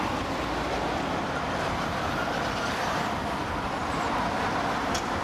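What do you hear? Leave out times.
Alstom Citadis light-rail tram running along street track, a steady rolling hum with a faint motor whine, mixed with road traffic.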